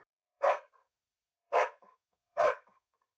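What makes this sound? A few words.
dog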